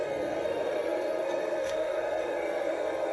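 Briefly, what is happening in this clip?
Steady low hum and hiss of room tone.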